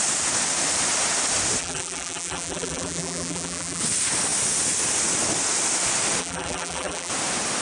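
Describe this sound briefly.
Choppy waves washing steadily onto the shore, with wind buffeting the microphone in gusts.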